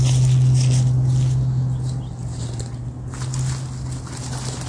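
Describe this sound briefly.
Footsteps crunching through dry fallen leaves and the rustle of dry brush being handled.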